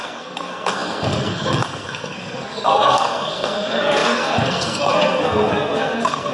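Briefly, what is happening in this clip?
Badminton doubles rally in a gym.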